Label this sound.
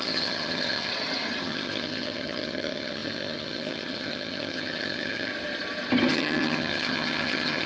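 toilet flush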